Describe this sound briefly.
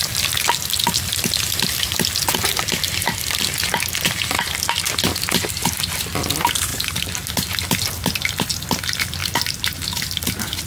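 Whole catfish frying in hot oil in a pan.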